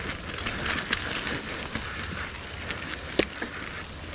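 Mountain bike on a dirt trail: a steady rumble of tyre and wind noise with light rattles and clicks, and one sharper click about three and a half seconds in.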